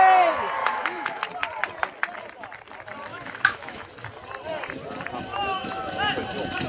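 Footballers' celebration of a goal: a loud shout that falls in pitch over about a second, then scattered sharp claps and a knock, and further shouts and calls from the players in the second half.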